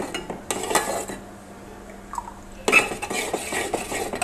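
Metal spoon stirring thin, milky multigrain porridge in an aluminium pot, scraping and clinking irregularly against the pot's sides and bottom. The louder strokes come about a second in and again near three seconds.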